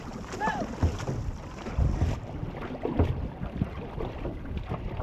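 Wind rumbling and buffeting the microphone, with a short high-pitched call rising and falling a little under a second in.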